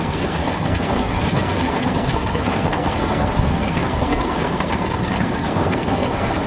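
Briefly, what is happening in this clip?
Steady rush of running water.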